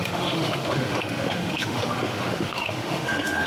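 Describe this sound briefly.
Close-miked chewing of crisp kimchi by several people, with a steady run of wet, crunchy bites and chews.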